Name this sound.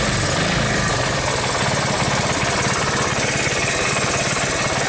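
ATV engine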